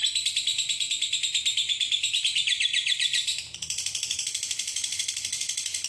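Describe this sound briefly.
A lovebird's long chattering trill (ngekek panjang).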